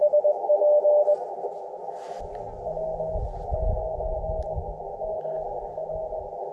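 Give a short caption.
Morse code (CW) from an amateur radio transceiver: keyed on-off tones over a steady band of receiver hiss, with louder spells of keying alternating with fainter ones as contacts are exchanged. Bouts of low rumble underneath.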